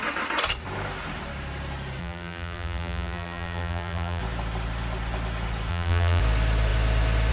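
Porsche 997 flat-six cranked by the starter, catching about half a second in and settling into a steady idle: the test start after a coolant hose connector repair. The idle is louder from about five and a half seconds in.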